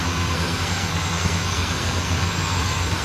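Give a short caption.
Construction-site noise from crawler excavators working in an earth pit.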